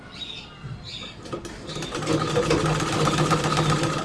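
Sewing machine stitching a seam along the edge of the kameez placket fabric. It starts about one and a half seconds in and runs as a fast, steady clatter of rapid stitches, then stops just before the end.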